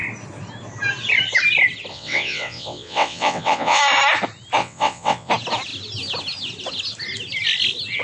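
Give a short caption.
Chickens clucking.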